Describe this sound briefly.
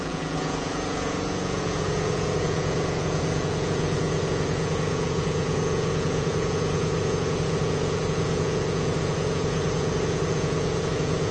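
Two piston air compressors running together, a steady mechanical hum with a fast pulsing beat, pumping up the air system.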